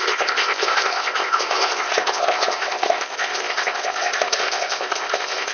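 A spoon stirring and scraping in a saucepan of cream sauce while a cold milk, cream and flour mixture is poured in, with many light irregular ticks.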